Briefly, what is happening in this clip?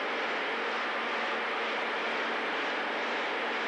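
Diesel vehicle engine running at full throttle in direct gear, loaded by a chassis dynamometer during a fuel-consumption test.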